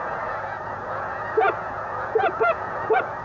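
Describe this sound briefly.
A large flock of wild geese honking overhead: a continuous chorus of many overlapping calls.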